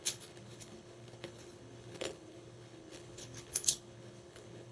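Small sharp metallic clicks as a stack of neodymium ring magnets and steel washers on a stainless screw is handled and pressed together. There are a few light clicks in the first second and a louder double click near four seconds.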